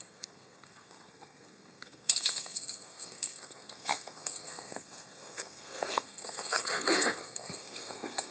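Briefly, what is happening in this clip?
Yellow Labrador puppy playing with a stick in snow: irregular crunching, scraping and rustling as it paws and gnaws the stick.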